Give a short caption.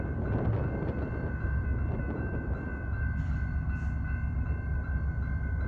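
Railroad crossing warning bell ringing over the low rumble of a train.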